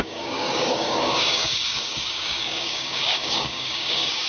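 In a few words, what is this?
vacuum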